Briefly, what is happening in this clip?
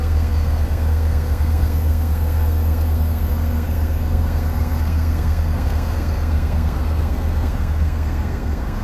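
International DT466E inline-six turbo diesel of a 2004 Blue Bird 3800 school bus running at highway cruising speed, heard from the front of the cabin: a steady low drone over road noise.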